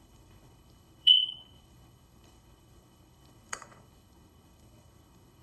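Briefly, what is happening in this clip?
Egg and potato omelette batter sizzling faintly in a nonstick frying pan on low heat.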